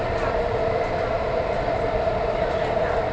Taipei Bridge - in the MRT train